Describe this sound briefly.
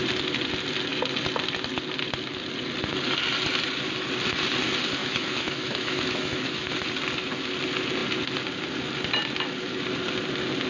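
Seaweed strips stir-frying in hot oil with garlic in a nonstick wok: a steady sizzle, with a few light spatula scrapes and a steady hum underneath.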